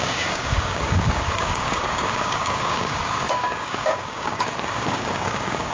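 Beaten egg hitting hot oil in a cast-iron skillet over a campfire: sizzling starts at once as it is poured in and goes on steadily while the egg fries, with scattered crackles.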